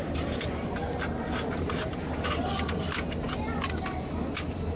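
Irregular light metallic clicks and clinks of small metal camp gear being handled, with a few sharper clicks about half a second, three seconds and four and a half seconds in.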